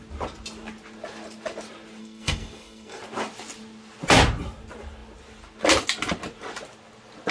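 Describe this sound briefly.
Splitting axe striking larch rounds.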